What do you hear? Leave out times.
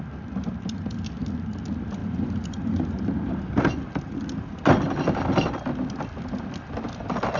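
Plastic wheeled trash carts rattling over pavement and clunking as they are handled, over the low running of a split rear loader garbage truck's diesel engine.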